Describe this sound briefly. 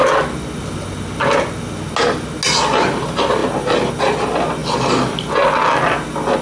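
A utensil stirring and scraping in a pot on a portable gas stove, with irregular clinks and scrapes.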